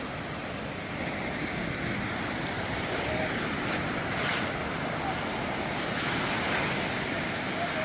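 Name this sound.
waves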